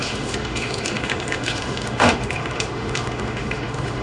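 Thin stream of cold water trickling from a plastic cup into a shallow plastic tray, with a single sharp knock about two seconds in.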